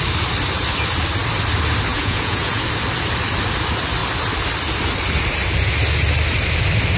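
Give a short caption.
Small rock waterfall spilling into a garden pond: a steady rush of falling water.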